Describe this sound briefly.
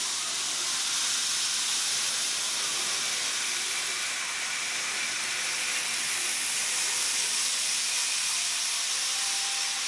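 TOMIX N gauge model trains, a Keisei AE Skyliner set and a JR 169 series set, running on plastic viaduct track: a steady whirring, rolling hiss of small motors and wheels on rail, with a faint motor whine that rises and fades now and then.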